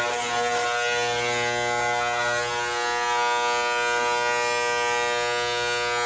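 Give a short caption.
Corded electric hair clippers buzzing steadily as they cut through short hair on a head.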